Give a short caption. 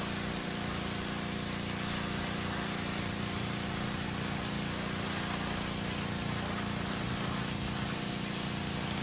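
Pressure washer running steadily: its motor and pump humming under the hiss of the water jet striking wooden deck railings.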